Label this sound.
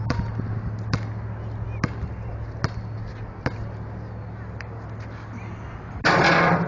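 basketball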